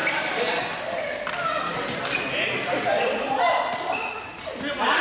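Young people's voices shouting and calling out over one another during a running ball game, in an echoing sports hall, with several sharp thuds of a ball bouncing on the floor.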